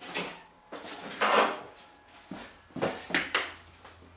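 A handful of short clunks and clatters as tools and parts are picked up, moved and set down on a workbench, the loudest about one and a half seconds in.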